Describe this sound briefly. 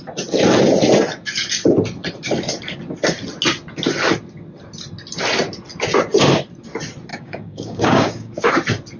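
A box cutter slicing packing tape and a flat-pack cardboard box being pulled open: irregular bursts of scraping, tearing and rustling cardboard.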